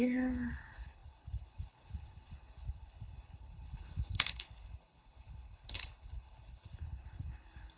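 Colored pencil shading on cardstock, heard as a run of soft, irregular low rubbing strokes, with a short hummed note right at the start. Two sharp clicks about four and five and a half seconds in, as the pencil is set down on the table.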